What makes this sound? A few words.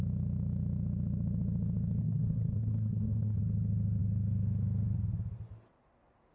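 car exhaust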